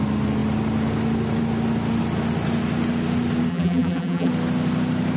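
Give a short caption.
Tow boat's engine running steadily at speed, heard from on board.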